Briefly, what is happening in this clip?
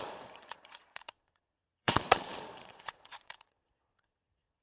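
Four hunting-rifle shots, loud and close at the shooter's position.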